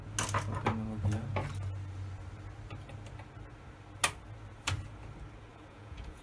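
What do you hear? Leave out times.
Scattered clicks, taps and light metallic clatter of an LCD monitor's sheet-metal frame, logic-board shield and circuit board being handled and lifted apart.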